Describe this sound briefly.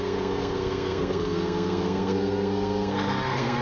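2003 Aprilia MX125 supermoto's single-cylinder two-stroke engine under way, its revs climbing and dropping in steps as it changes gear.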